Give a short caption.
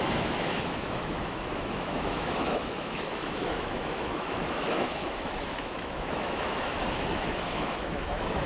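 Sea surf breaking and washing over shoreline rocks in a steady rush, with wind buffeting the microphone and adding a low rumble.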